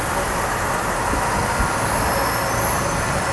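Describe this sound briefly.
Street traffic with a New Flyer D60HF articulated diesel bus pulling away.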